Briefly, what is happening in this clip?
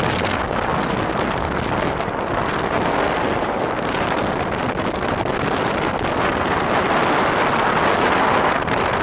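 Wind rushing past a car's side window at highway speed, a loud steady hiss on the microphone.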